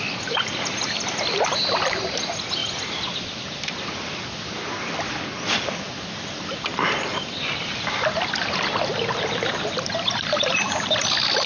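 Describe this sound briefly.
River water moving and splashing close by, with scattered small splashes and light clicks over a steady wash of water noise.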